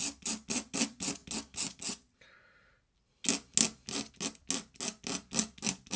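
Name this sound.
dip pen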